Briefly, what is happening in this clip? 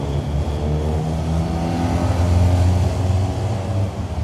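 City street traffic with a car engine running.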